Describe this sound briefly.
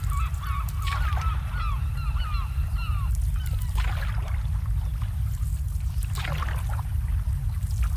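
Marina ambience: a steady low rumble throughout.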